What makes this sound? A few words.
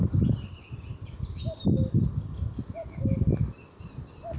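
cuckoo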